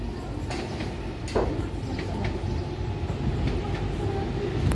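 Regional multiple-unit train approaching the station from a distance: a low, steady rumble, with a few sharp clicks over it.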